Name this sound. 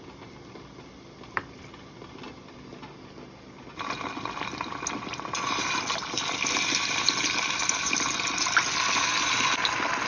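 water tap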